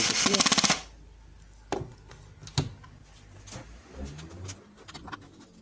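Electric screwdriver driving a screw into a plastic circuit-board housing, its motor running with a rapid rattle and stopping suddenly about a second in. After that, a few sharp clicks and light handling of the plastic board.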